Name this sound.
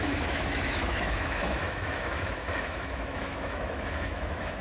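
train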